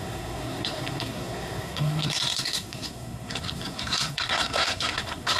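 Hard plastic clicking and rattling from a shokugan Kamen Rider Build Full Bottle toy being shaken and fitted into the Build Driver: a few single clicks, a quick rattling burst about two seconds in, then another run of clicks near the end.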